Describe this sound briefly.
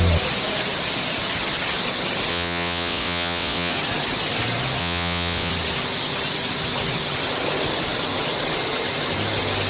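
WashTec automatic rollover car wash running: a steady hiss of water spraying over a car as the rotating brushes wash it.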